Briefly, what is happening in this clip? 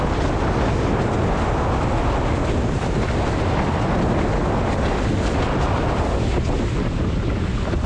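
Strong wind buffeting the microphone of a camera on a sailing windsurf rig, mixed with water rushing past the board on choppy water.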